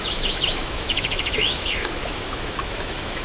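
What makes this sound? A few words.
songbird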